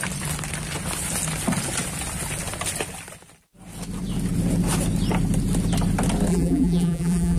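Outdoor ambience over water: a steady low hum with small clicks and taps, cut out for a moment about three and a half seconds in. In the second half a few short, falling bird chirps sound over the hum.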